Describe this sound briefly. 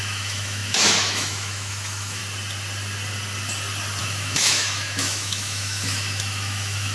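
Capacitor-discharge CNC stud welder with five weld guns firing studs into sheet metal.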